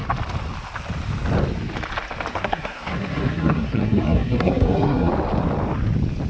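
Wind buffeting a helmet-mounted camera's microphone as a downhill mountain bike rolls fast over loose gravel. Tyre crunch and a stream of rattling clicks come from stones and the bike. The rumble eases for a moment twice in the middle.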